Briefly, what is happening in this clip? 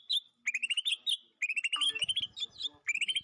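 Borneo white-rumped shama (murai batu) singing in a cage. It opens with a run of quick rising whistled notes.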